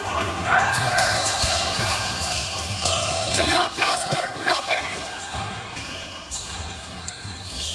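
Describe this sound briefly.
Basketball being dribbled on a hardwood court in a large gym, the bounces ringing through the hall. Players shout to each other in bursts several times.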